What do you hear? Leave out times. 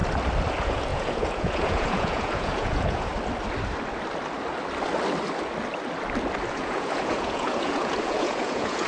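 River water flowing steadily over a shallow rocky stretch.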